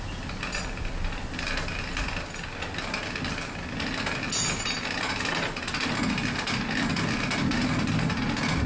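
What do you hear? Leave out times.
Old stone grain mill.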